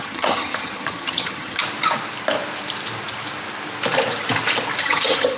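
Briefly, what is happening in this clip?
Kitchen tap running into a stainless-steel sink while hands rinse under it, with irregular knocks and clatters of things being handled in the sink.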